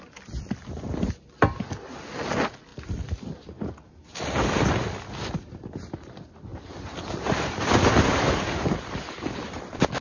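Yard rake dragging snow off a fabric shelter roof: several long swishing scrapes as snow slides down the fabric, with a sharp knock about a second in.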